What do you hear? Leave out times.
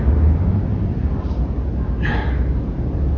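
A man breathing hard from the exertion of holding two kettlebells in the front rack during a squat set.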